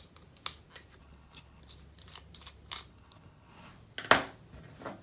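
Small irregular clicks and taps of a screwdriver tip and fingers working at the plastic caddy of a MacBook Pro PCIe SSD, with one sharper click about three-quarters of the way in.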